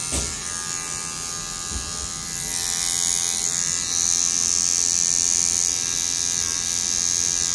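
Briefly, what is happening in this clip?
Electric hair clipper buzzing steadily as it cuts hair.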